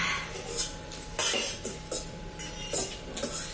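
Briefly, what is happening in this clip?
Metal forks clinking and scraping against steel plates as noodles are eaten, in a scatter of short sharp clicks.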